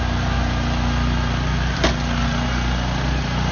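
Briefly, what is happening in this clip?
Engines of a compact tracked mini excavator and a ride-on tracked dumper running steadily.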